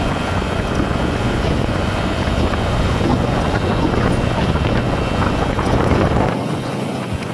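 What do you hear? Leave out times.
Wind rushing over the microphone of a phone mounted on a moving motorcycle.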